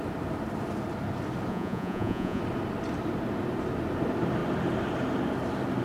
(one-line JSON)
{"title": "Midday Bells - Earl Street South, Dublin", "date": "2011-07-18 12:00:00", "description": "Church Bells, Traffic, Seagulls, Sirens, Street, Wind.", "latitude": "53.34", "longitude": "-6.28", "altitude": "20", "timezone": "Europe/Dublin"}